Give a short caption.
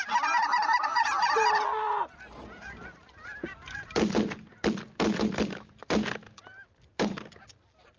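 Canada goose calls blown hard by hunters in the pit blind.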